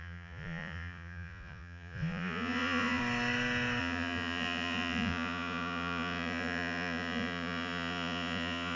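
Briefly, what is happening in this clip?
Polaris Pro RMK 800 snowmobile's two-stroke twin engine held at steady high revs while pushing through deep powder.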